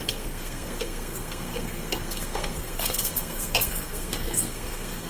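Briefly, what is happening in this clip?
Eating sounds: chewing and mouth noises with scattered light clicks of a spoon against a plastic bowl, over a steady low hum.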